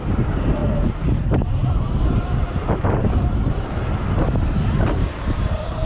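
Wind buffeting the microphone on a Sur Ron X electric dirt bike at race speed, over the faint whine of its electric motor and chain drive drifting up and down in pitch. A few knocks come through as the bike hits bumps in the dirt.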